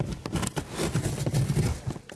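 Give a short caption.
Cardboard being torn, crumpled and scraped by a German Shepherd's teeth and paws close to the microphone: a dense run of irregular crackles and rips.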